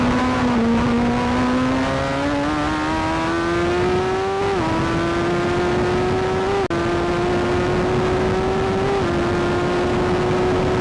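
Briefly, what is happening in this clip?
Formula Gloria single-seater racing car's engine heard from on board, revving hard with its pitch climbing and dropping sharply at each gear change.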